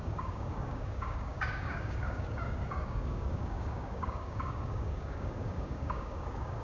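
Wild turkey hens calling softly from the roost before fly-down: scattered short notes, with the loudest a run of several descending yelps about one and a half seconds in.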